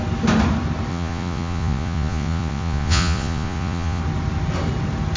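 Steady low rumble of a commercial kitchen's extraction hood over a wok stove, with a few short sharp clatters as a cook works at the stove.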